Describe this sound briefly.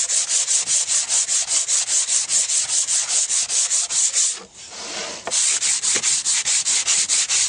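Hand sanding a wooden board's edges with a sanding block.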